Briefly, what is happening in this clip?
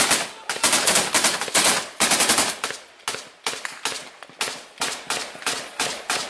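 AK-pattern assault rifles firing at close range.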